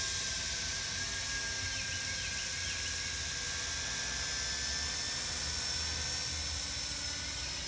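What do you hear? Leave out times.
RISE Archon quadcopter drone flying overhead, its motors and propellers giving a steady whine that wavers slightly in pitch.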